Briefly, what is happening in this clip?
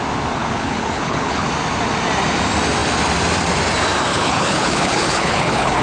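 Traffic on a dual carriageway.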